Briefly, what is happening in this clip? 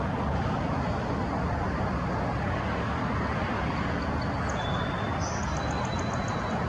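Steady road-traffic noise, a constant even rumble and hiss with no break.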